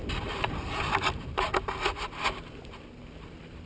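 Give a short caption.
Mountain bike riding fast down a dirt singletrack.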